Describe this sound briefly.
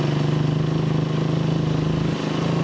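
Motorcycle engine running steadily under way.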